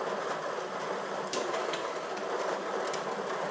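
Lottery ball-draw machine running, its numbered balls tumbling in the mixing chamber: a steady rushing rattle with two sharp clicks about a second and a half and two seconds in.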